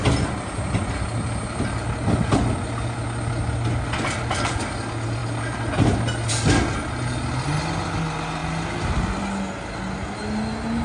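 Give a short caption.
Mack LR garbage truck with a McNeilus side-loader body running with its hydraulic grabber arm lifting and dumping a recycling tub into the hopper, with a series of loud clanks and bangs from the tub and arm. Late on.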